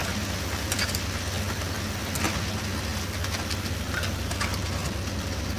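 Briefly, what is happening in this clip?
Potato sticks deep-frying in hot oil: a steady sizzle with scattered crackles and pops.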